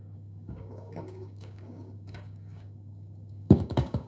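A steady low electrical hum from a wireless microphone system playing through a portable speaker, with faint rustles. Near the end comes a sharp, loud knock and handling noise as the microphone transmitter is picked up.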